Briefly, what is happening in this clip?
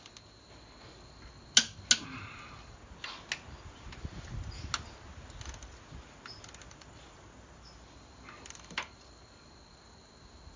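Torque wrench and socket tightening diesel cylinder head bolts: scattered sharp metallic clicks, some in quick pairs, with light ratcheting and clinking between them.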